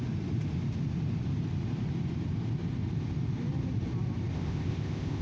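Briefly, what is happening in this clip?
Steady low drone inside a jet airliner's cabin in flight: engine and airflow noise heard at a window seat.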